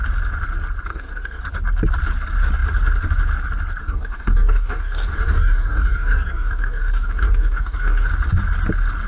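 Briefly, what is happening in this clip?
A stand-up paddleboard being paddled: paddle strokes in the water, with a low rumble of water and wind against the board-mounted camera and a few sharp knocks.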